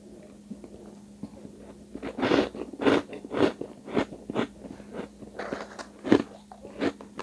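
Close-miked chewing of refrozen shave ice. After a quiet start, a run of crisp crunches begins about two and a half seconds in, roughly two a second, as the icy chunks are bitten and ground between the teeth.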